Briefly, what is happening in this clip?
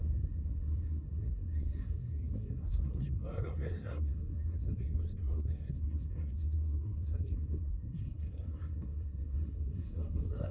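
Steady low road rumble inside a moving car's cabin, from engine and tyres on a wet road.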